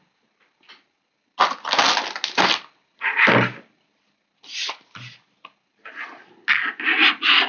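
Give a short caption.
Hands handling paper tags, lace and fabric scraps and a plastic bag on a cutting mat.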